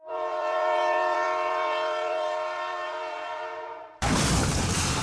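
A train horn holds one steady chord of several notes for about four seconds. It cuts off suddenly into a loud crash as the toy locomotive hits the tractor, and the crash fades away near the end.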